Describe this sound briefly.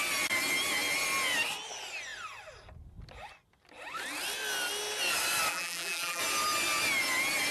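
Ryobi One+ HP 18V brushless 7-1/4-inch circular saw with a Diablo blade making two cuts through 3/4-inch plywood. Each time it whines up to speed, runs loud and steady through the wood while pushed hard without stalling, and winds down with a falling whine.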